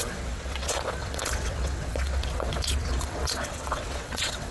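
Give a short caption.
Close-miked eating: chewing and biting into a crumbly, floss-coated pastry ball, with irregular crisp crackles and moist mouth clicks. A steady low hum runs underneath.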